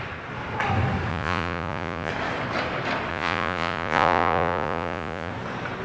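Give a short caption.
Ice hockey play in a rink: sharp knocks and thuds of the puck, sticks and players against the boards and ice over a steady hall echo and distant voices.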